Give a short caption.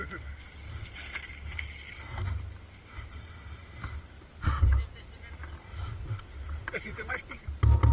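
Wind gusting on an outdoor camera microphone in irregular low rumbles, with a few sharp knocks.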